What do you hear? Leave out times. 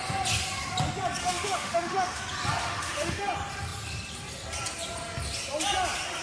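A basketball bouncing on a hardwood court during live play, in a large echoing sports hall.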